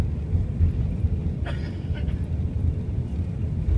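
Deep, uneven rumble inside the cabin of an Airbus A380 rolling along the runway after landing. A short, higher sound stands out briefly about halfway through.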